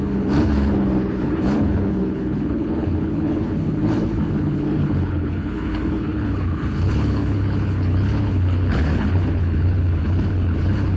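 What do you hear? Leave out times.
Demolition derby van's engine running loudly while the van stands still, heard from inside the cab.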